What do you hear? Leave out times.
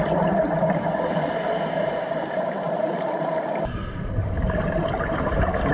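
Scuba diver breathing through a regulator, heard underwater. Several slow breath cycles alternate between a hissing inhale and a longer gurgling rush of exhaled bubbles, over a steady hum.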